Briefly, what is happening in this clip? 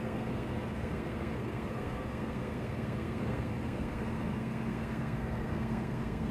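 Diesel engines running steadily inside a locomotive engine room, a loud continuous drone.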